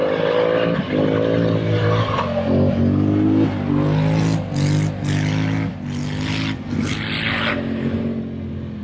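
Polaris Sportsman ATV engine revving up and down in surges as the four-wheeler climbs a snow drift, with short bursts of hiss in the middle.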